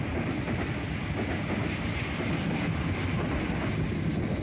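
Sydney Trains Waratah electric multiple unit running along the track below, a steady rumble of wheels on the rails and running gear.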